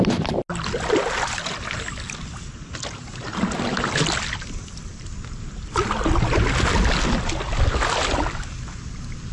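A few sharp clicks right at the start. Then water sloshing against a plastic fishing kayak, swelling up twice, about three and five and a half seconds in.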